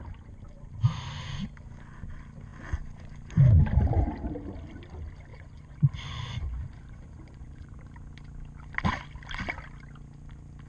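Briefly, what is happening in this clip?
Scuba diver breathing underwater through a regulator.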